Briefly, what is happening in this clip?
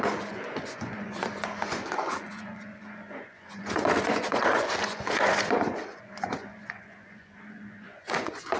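Plastic clicks, knocks and rattles as the hinged dust-compartment lid and housing of an Electrolux PowerForce canister vacuum cleaner are opened and handled.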